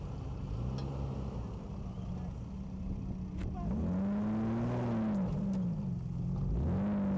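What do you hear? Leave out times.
Modified Jeep Cherokee XJ engine revving hard and repeatedly while climbing a sand dune off-road. Pitch rises and falls several times with bursts of throttle, loud throughout.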